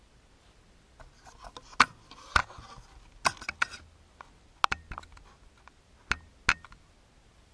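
Camera handling noise: about ten irregular, sharp clicks and knocks with light scraping as the camera is shifted and settled against the tank's glass.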